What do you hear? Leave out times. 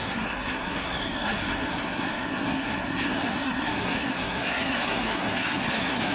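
ÖBB Taurus electric locomotive and its coaches rolling slowly into the station. The wheels click over rail joints and points, with a steady hum from the locomotive and a few brief high wheel squeals.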